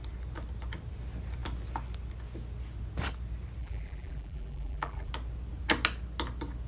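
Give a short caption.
Irregular light clicks and taps of a Phillips screwdriver and screw as a stand leg is fastened onto a flat-screen TV, over a low steady hum.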